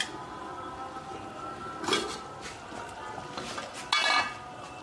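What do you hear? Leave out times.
Steel kitchenware clattering on a clay cooking pot.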